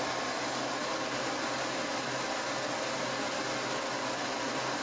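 Steady fan noise with a faint low hum under it.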